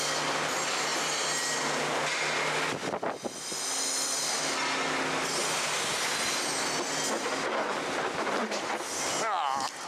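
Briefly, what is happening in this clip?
Forrest Model 480i horizontal band saw running with a steady motor hum while its blade slices through a large block of foam, a loud dense hiss that drops out briefly a few times.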